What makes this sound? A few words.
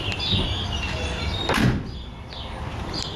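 car door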